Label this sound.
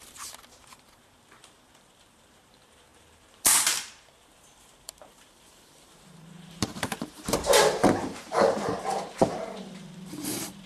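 air gun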